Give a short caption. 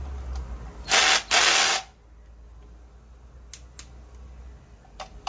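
Cordless drill/driver backing out the screws of a compressor's terminal cover, running in about five short bursts with small clicks between them.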